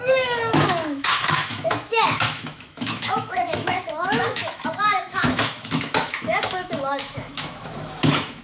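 Children making wordless excited and engine-like vocal sounds while Revvin' Action toy cars are pressed down and released on a wooden table. Sharp clicks and clatter from the toy cars come in clusters, loudest about half a second in and again near the end.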